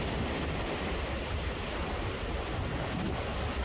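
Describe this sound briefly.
Ocean surf washing steadily onto the beach, with wind blowing across the microphone and adding a low rumble.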